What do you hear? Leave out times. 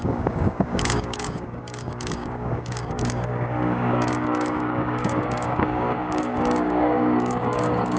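Antonov An-22's four turboprop engines with contra-rotating propellers, a steady low drone with overtones through the takeoff run and lift-off, broken by scattered sharp crackles and pops that are likely wind buffeting on the microphone.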